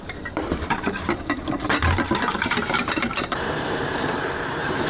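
Wire whisk beating rapidly against a metal bowl, mixing cornstarch into milk for a slurry, with quick dense clicks. About three and a half seconds in, it gives way to a steady hiss.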